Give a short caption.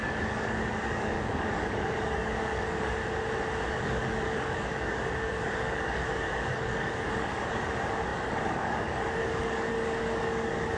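JR E233 series 5000 commuter train running through a tunnel, heard from inside the car.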